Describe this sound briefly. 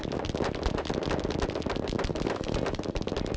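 Massed gunfire.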